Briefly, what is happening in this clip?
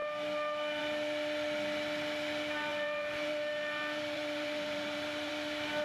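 CNC router spindle whining steadily as its bit carves a relief pattern into a solid wood door panel, with a hiss of cutting over the whine.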